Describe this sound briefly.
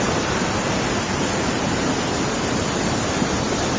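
Muddy flash-flood water rushing steadily over rocks and debris.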